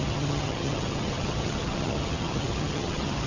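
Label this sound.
pink noise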